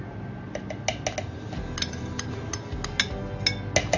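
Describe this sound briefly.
A spoon clinking and scraping against a glass bowl and the rim of a blender jar as thick cream is spooned in: a string of irregular sharp taps.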